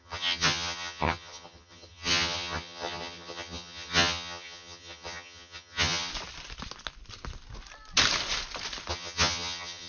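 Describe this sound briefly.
Oak branches and leaves rustling and snapping in repeated bursts as a man climbs and shakes the tree to bring down acorns.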